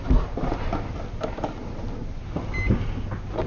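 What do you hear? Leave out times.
Scattered knocks, clicks and thumps of a plastic UPS case being handled on a bench and its cords plugged in.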